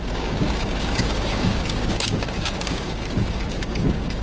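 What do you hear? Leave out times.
Rain on a vehicle during a thunderstorm: a steady hiss over a low constant rumble, with scattered sharp taps of drops striking.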